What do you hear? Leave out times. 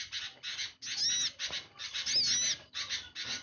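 Bird-lure recording mixing the calls of small garden birds (olive-backed sunbird, common iora, prinia and sooty-headed bulbul), with rapid, densely repeated high chirps and whistled notes that go on with only brief breaks.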